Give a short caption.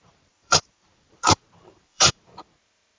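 Knife slicing a fennel bulb on a cutting board.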